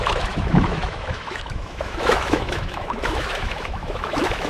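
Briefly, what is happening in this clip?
Splashing, sloshing seawater in the shallows over a reef.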